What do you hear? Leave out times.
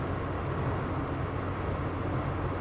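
Steady road noise heard from inside a car at highway speed: tyre and wind noise with a low engine hum underneath, unchanging throughout.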